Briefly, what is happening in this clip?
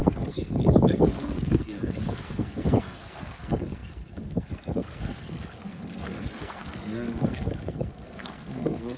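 Wind buffeting the microphone in uneven gusts, over small waves washing in across shallow sand at the water's edge.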